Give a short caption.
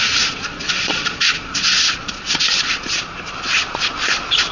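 Tennis rally on a red clay-type court.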